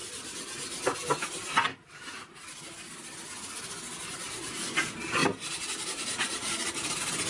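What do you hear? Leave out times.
A cloth rag rubbing back and forth over wooden boards in long scratchy strokes, with a few sharp knocks as the boards are handled and set down on the workbench.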